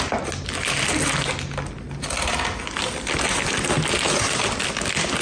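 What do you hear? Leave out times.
Plastic bag crinkling and cardboard scraping as a knife is worked along the cardboard packaging of a scooter deck, with scattered small clicks.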